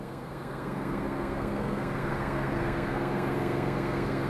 Sec., Hankou St., Wanhua Dist., Taipei City - Construction
Construction, The inside of the building construction, Binaural recordings, Sony PCM D50 + Soundman OKM II, ( Sound and Taiwan - Taiwan SoundMap project / SoundMap20121115-1 )
Wanhua District, 漢口街二段83巷2號, 15 November 2012